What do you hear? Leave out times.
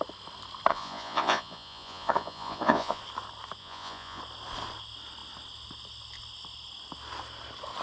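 Footsteps through tall dry weeds, the stalks crackling and snapping as they brush past, over a steady high chorus of insects.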